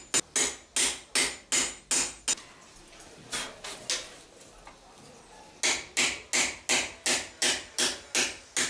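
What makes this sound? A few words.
hammer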